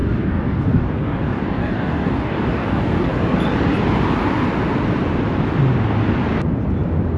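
City street traffic noise: a car passes, swelling and fading about halfway through, over steady road rumble. The brighter hiss cuts off abruptly near the end.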